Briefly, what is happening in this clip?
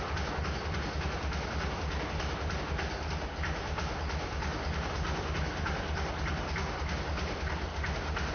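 A speed bag being punched in a fast, unbroken rhythm, rattling against its overhead rebound platform.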